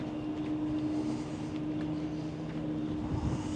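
Car ferry's engines and machinery running under way, a steady drone with one constant held tone.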